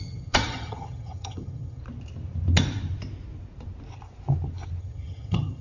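A few sharp metallic clicks and knocks from a hand tool working on a Peugeot 103 moped engine during reassembly, spaced irregularly over a faint low hum. The loudest come about half a second in and just before the three-second mark.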